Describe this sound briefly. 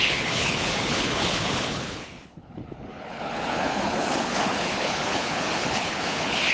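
Two N700-series Shinkansen trains passing through a station at high speed, up to 300 km/h, each a loud rush of air and wheels with a sharper hiss at its loudest.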